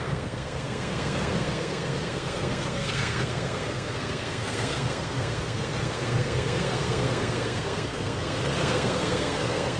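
Toyota 4Runner's V6 running at low revs as it crawls over rocks and dirt, a broad rumble that grows louder as the truck comes close, mixed with wind buffeting the microphone.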